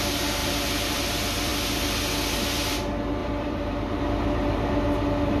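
Steady running noise inside a moving metre-gauge passenger train carriage: a constant hum, with a strong hiss over it for the first three seconds that cuts off abruptly.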